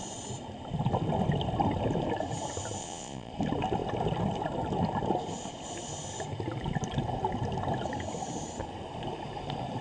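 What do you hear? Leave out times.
Scuba diver breathing through a regulator underwater.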